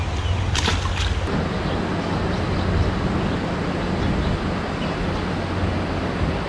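A brief splash and knock about half a second in, as a fish is dropped from a landing net into the water, over a steady rushing background.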